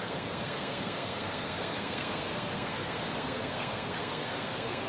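Mountain stream in flash flood after heavy rain, its water rushing loud and steady over rocks.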